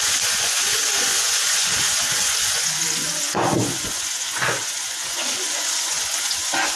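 Chopped leek sizzling as it sautés in a frying pan. About three and a half seconds in there is a sharp knock as the pan is set down on the hob, followed by a couple of lighter clicks of a spatula against the pan as it is stirred.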